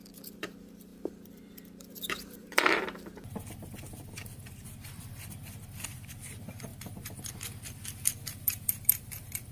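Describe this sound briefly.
Small metallic clicks and scrapes from a hand-turned pulley puller drawing a toothed pulley off a motor shaft, over a steady low hum.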